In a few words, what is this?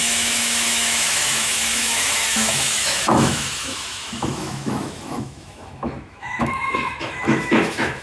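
wooden boards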